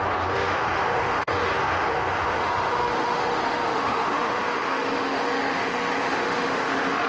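Claas Mercator 75 combine harvester running steadily, a constant engine and machinery hum with no change in speed. The sound drops out for an instant about a second in.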